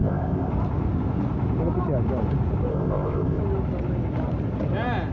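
Concrete mixer machine running steadily with a low, even rumble, while men's voices call out about halfway through and again near the end.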